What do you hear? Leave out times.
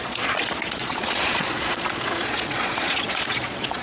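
Scattered rustles and crackles of leaves and grass being brushed.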